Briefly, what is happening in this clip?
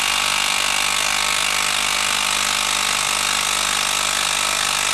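Makita 12-volt brushed cordless impact driver hammering without a break as it drives a 10-inch TimberLOK screw down into a log under heavy load.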